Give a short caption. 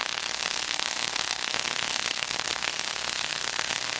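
Steady hiss with a low hum and faint steady tones under it, unchanging throughout: the background noise of a transfer of a silent home movie, with no sound from the scene itself.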